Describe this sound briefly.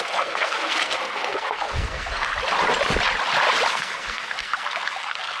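Small stream babbling and trickling over stones.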